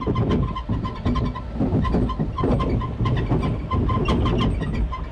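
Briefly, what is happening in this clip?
Mack Rides log flume boat being carried up a mechanical lift: a continuous clattering rumble made of many small clicks, with a steady hum running under it.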